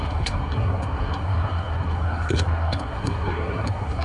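A few faint clicks and taps of small knife-sharpener parts being fitted together by hand, over a steady low hum.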